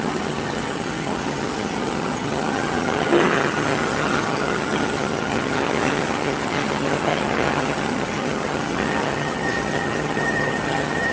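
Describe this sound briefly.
Portable butane cassette stove's gas burner running with a steady hiss.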